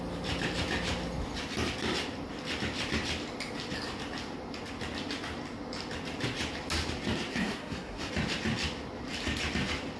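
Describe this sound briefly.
Battery-powered flopping fish cat toy wagging its tail against a tile floor.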